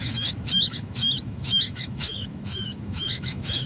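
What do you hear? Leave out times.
Yellow-vented bulbul nestlings begging.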